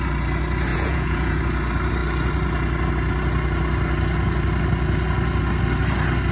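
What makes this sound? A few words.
vehicle engine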